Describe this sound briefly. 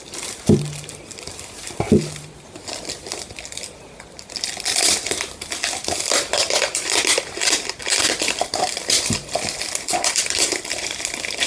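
Clear plastic wrap on a cardboard tube package being torn and crinkled.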